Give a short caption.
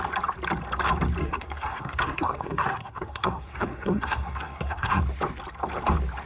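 Water rushing and slapping along the hull of a sailing yacht under way: a steady noise broken by frequent short splashes, over a low fluttering rumble.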